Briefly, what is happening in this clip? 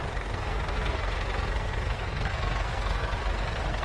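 Massey Ferguson tractor engine running steadily under load as it pulls a mounted plough through stubble.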